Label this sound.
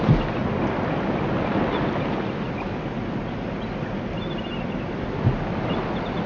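bald eagle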